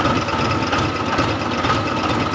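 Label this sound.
motor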